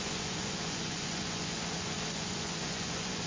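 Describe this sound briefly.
Steady drone of a Cessna 172SP's four-cylinder engine and cabin noise in flight, with an even hiss over it and no change throughout.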